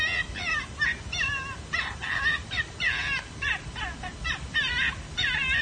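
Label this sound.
predator call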